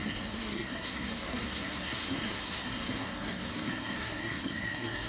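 Steady rushing noise of small waves washing onto a sandy beach, mixed with the noise of a vehicle driving along the wet sand at the water's edge.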